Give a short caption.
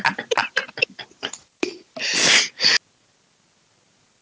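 A quick run of sharp clicks over the phone line.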